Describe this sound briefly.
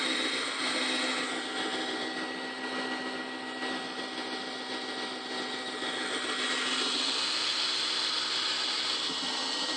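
Old 7.2-volt cordless drill spinning a trolling-motor propeller in the water as a makeshift outboard: a steady electric-motor and gear whine under load.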